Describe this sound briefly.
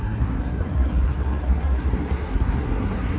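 Road traffic on a city street.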